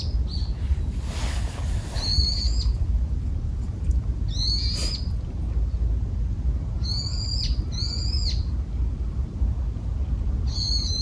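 A bird calling: six short high calls, each about half a second, spaced a few seconds apart, over a low steady rumble.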